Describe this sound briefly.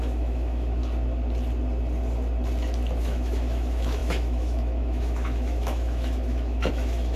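A cardboard shipping box being opened by hand: packing tape slit, flaps scraping and rustling.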